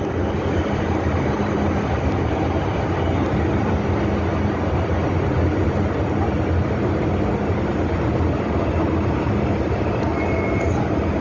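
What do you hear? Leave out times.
A Hong Kong MTR M-train (Metro-Cammell electric multiple unit) heard from inside the car as it runs at speed through a tunnel. The wheels on the rails make a loud, steady rumble, and a low hum runs under it.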